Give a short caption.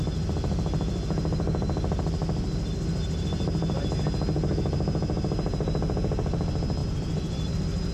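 Robinson R66 turbine helicopter in steady flight, heard from inside the cabin: a constant low rotor and engine rumble with a thin, steady high whine.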